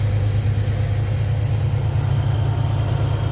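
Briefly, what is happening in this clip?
Volvo NH 380 truck's diesel engine running steadily at low revs, a constant low drone heard from inside the cab.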